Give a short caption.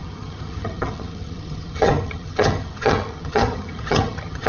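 Chef's knife chopping carrot on a wooden cutting board.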